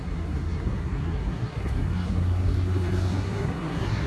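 Street traffic: a motor vehicle's engine running close by, a low steady hum that swells in the middle and eases off near the end, over general city street noise.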